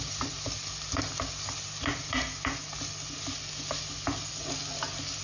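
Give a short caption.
Onions and diced potato sizzling in a steel pot.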